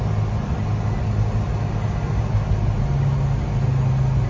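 A 1989 Suzuki Carry's supercharged 550 cc three-cylinder engine drones steadily at highway speed, heard inside the cab over tyre and road noise. The engine note steps up in pitch about three seconds in and settles back near the end.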